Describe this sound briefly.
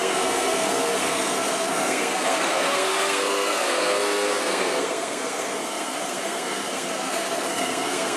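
Vacuum cleaner running steadily: a continuous loud rushing hum.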